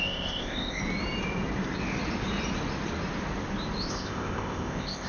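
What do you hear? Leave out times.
Outdoor ambience.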